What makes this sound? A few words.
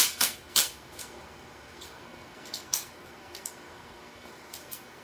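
adhesive tape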